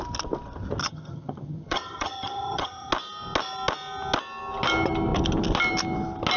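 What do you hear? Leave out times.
Gunshots fired in quick strings at steel plate targets, each hit answered by a bright, ringing clang of the steel.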